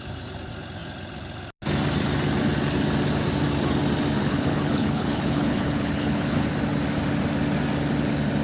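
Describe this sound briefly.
John Deere tractor's diesel engine running steadily.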